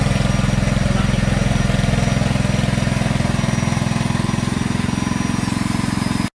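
Small petrol engine running steadily, driving a floating fish-feed pellet extruder as it turns out pellets. The sound cuts off suddenly about six seconds in.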